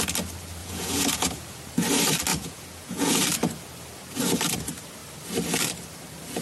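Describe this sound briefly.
Kinetic sand being sliced with a clear flat blade pressed straight down.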